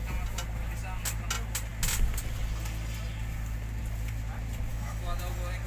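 Steady low hum of a fast passenger ferry's machinery, heard inside the passenger cabin, with passengers chattering in the background. A few sharp clicks or knocks come about one and a half seconds in, the loudest of them then.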